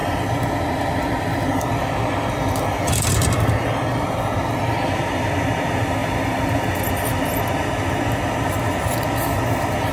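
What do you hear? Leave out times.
Steady mechanical hum and rumble with several faint steady tones, as from a fan or motor running without change.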